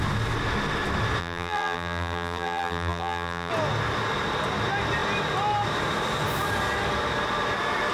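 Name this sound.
engine room machinery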